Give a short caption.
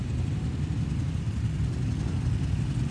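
Dynotec-tuned Moto Guzzi Le Mans racer's air-cooled V-twin idling steadily and loudly, with other racing motorcycles' engines running around it.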